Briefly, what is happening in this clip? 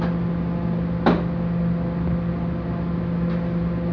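Steady hum of a commercial gas wok range burning on a high flame, with sharp metal knocks of a utensil on the wok or range.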